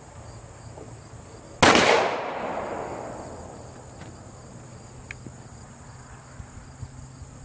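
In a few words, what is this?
pistol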